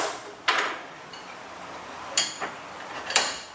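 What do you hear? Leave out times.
Small metal hand tools clinking, tapping and scraping against a metal hinge pin clamped in a bench vise: a dozen or so separate sharp clicks, a few of them ringing briefly.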